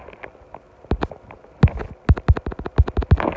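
A run of sharp knocks and clicks right on a phone's microphone as the phone is handled and moved. They come a few at a time at first, then quickly and close together from about one and a half seconds in.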